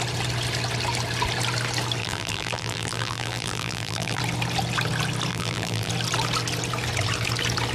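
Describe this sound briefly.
Water from a DIY rock waterfall splashing and trickling steadily into a fish tank, with a low steady hum underneath.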